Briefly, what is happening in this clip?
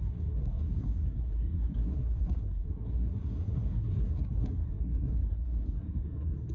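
Car cabin road noise: a steady low rumble of tyres and engine on a rough, potholed unpaved road, with scattered brief knocks and rattles as the car goes over bumps.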